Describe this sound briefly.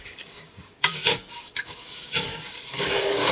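Wooden spoon stirring a thick, grainy sugar-and-water fondant mixture in a metal stockpot, scraping and rasping against the pot in uneven strokes.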